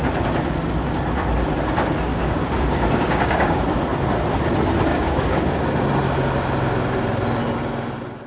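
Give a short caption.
Diesel-hydraulic rack locomotive of the Snowdon Mountain Railway running on the rack track, its engine humming steadily under scattered wheel and rail clicks and clanks, growing louder.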